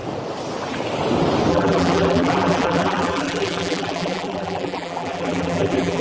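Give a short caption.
Ocean surf.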